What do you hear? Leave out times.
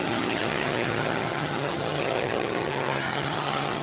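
A pack of dirt-track race cars at race speed, several engines running at once, their pitch wavering up and down as they race around the track.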